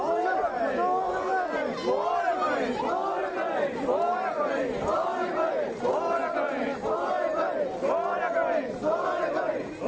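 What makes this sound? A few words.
chanting crowd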